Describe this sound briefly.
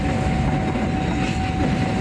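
Freight train of empty container flat wagons rolling steadily past on the rails.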